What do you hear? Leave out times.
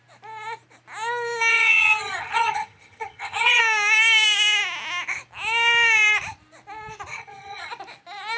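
A four-month-old baby crying.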